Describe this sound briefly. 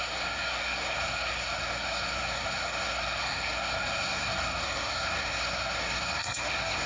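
Massey Ferguson 385 tractor's diesel engine running steadily under load, pulling a rotavator that is working the soil.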